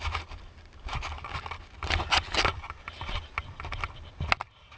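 Mountain bike on a rough forest trail: irregular rattling, clicking and scraping of the bike and brush, with a low rumble. It falls briefly quiet near the end.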